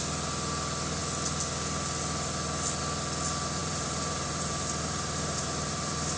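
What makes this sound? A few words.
spray gun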